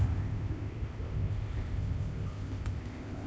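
Steady low rumble of road traffic: a motor vehicle engine running close by.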